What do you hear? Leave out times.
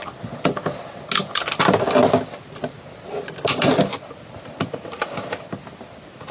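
Foam balls being dropped one by one into a clear plastic 40-round Nerf Rival magazine: light, irregular plastic clicks and short rattles, a few coming in quick bunches.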